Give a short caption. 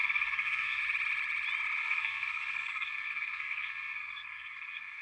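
Chorus of many frogs calling together.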